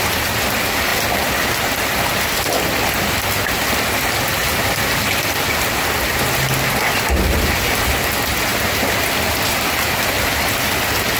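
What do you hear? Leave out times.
Steady rain falling, an even hiss. A few brief louder sounds break through it.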